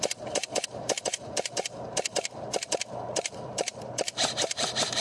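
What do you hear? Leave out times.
Airsoft guns firing.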